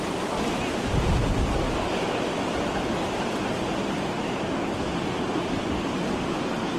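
Rough surf breaking, a steady wash of noise, with wind buffeting the microphone in low rumbles, strongest about a half to one and a half seconds in.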